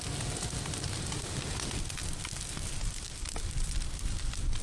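Open cooking fire crackling and sizzling under a large fish on the grill, with scattered sharp pops.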